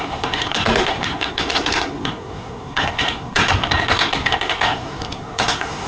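Typing on a computer keyboard: quick runs of keystrokes with a short pause about halfway through, and a last couple of keystrokes near the end.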